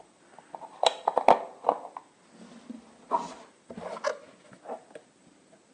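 Cardboard milk carton being handled and opened: a cluster of sharp clicks and crinkles about half a second in, then a few softer taps and rubs.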